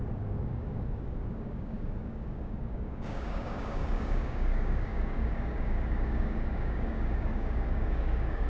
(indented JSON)
{
  "title": "Pl. Alfonse Jourdain, Toulouse, France - underground parking",
  "date": "2022-01-14 10:00:00",
  "description": "right in the center of the square and underground parking\ncaptation : ZOOM H6",
  "latitude": "43.61",
  "longitude": "1.43",
  "altitude": "146",
  "timezone": "Europe/Paris"
}